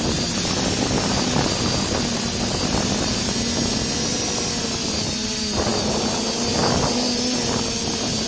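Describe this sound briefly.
Multirotor drone's electric motors and propellers whining steadily, the pitch wavering with throttle changes, with a few brief surges.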